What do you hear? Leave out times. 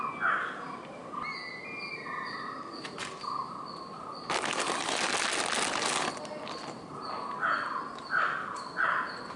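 Birds chirping outdoors, short chirps repeated in quick runs, with a faint high steady call behind them.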